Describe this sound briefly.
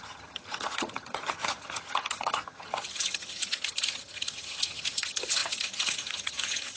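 Thin kami origami paper crinkling and crackling as it is pressed and shaped by hand, in a quick, irregular run of small crackles.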